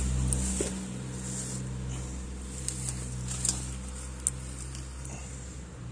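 A motor running with a steady low hum that drops off after about a second, under rustling and a few sharp knocks from the phone rubbing against clothing.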